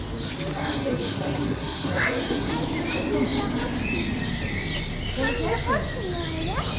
Molsberg, Westerwald - kleiner Spielplatz / little playground
21.05.2009 Molsberg, Dorf mit Schloss im Westerwald, Feiertag, Kinder auf dem Spielplatz
little Westerwald village with castle, holiday, children playing
Germany, 21 May